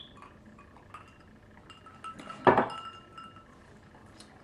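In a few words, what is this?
drinking glass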